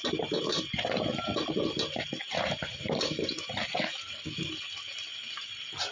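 Wet raw potato chunks dropped by hand into a pressure cooker of onion-tomato paste: a quick, irregular run of soft wet plops and knocks that dies away about four and a half seconds in.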